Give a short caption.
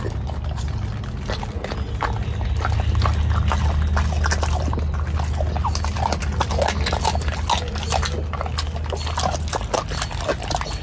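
Pit bull chewing raw chicken: irregular wet smacks and crunches with a few sharper cracks.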